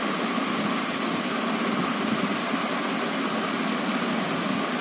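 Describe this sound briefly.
Steady background hiss with a faint even hum, the sound of a room fan running.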